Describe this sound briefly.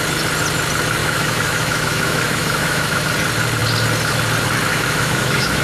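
Engine idling steadily, its low rumble swelling a few times, over a steady high tone.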